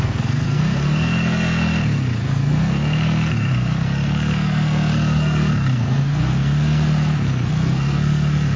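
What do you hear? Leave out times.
Traffic driving through a flooded street.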